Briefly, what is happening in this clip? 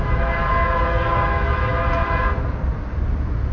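An approaching Amtrak GE P42 diesel locomotive sounding its multi-chime air horn in long blasts, with a short one just before the last long blast, the pattern sounded for a grade crossing. The horn and a low rumble grow louder as the train nears.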